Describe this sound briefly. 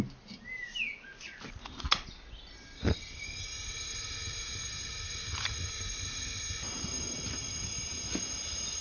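A ceramic jar and its bat knock and scrape as they are set into a fibre-lined oil-drum kiln, with birds chirping.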